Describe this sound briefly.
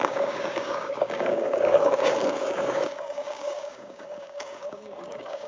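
Ice skate blades scraping and gliding on clear lake ice.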